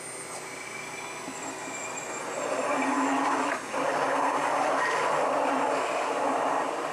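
Electric immersion (stick) blender running in a glass bowl of raw eggs, whisking the whole eggs together. It grows louder partway through, breaks off briefly about three and a half seconds in, then runs at its loudest until it stops at the end.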